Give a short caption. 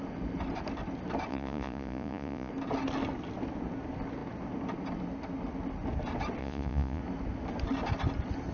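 Electric wheelchair's drive motors whining steadily as it rolls over asphalt, with a rumble from the wheels and occasional short knocks and rattles.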